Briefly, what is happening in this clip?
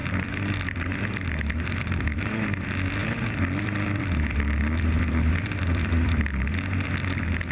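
A 2.5 Liter Stock inboard hydroplane's four-cylinder engine running at racing speed, heard from on board with a heavy rush of wind and water spray.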